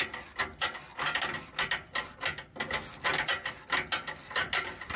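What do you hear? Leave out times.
Hand socket ratchet clicking in quick runs of strokes, with short pauses between runs, as bolts are run into the bumper mounting bracket on a truck frame.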